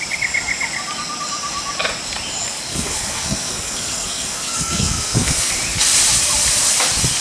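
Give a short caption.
Outdoor ambience with a few short, fast bird trills and chirps over a steady background hiss.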